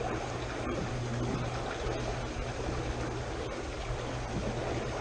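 Steady rush of flowing water with a constant low rumble underneath.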